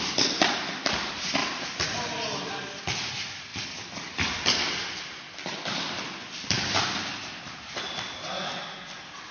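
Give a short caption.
Futsal ball being kicked and bouncing on a sports-hall floor, with running footsteps and players' shouts, all echoing in the large hall.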